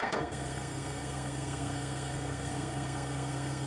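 A videocassette player starting playback: two sharp mechanical clicks, then a steady low hum with tape hiss that cuts off suddenly near the end.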